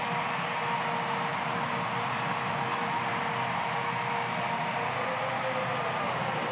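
Stadium crowd cheering steadily after a home-team goal in a women's professional soccer match, an even wash of many voices with no single voice standing out.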